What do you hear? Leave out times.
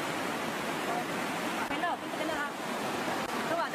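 Steady rushing of a fast, muddy floodwater river in spate.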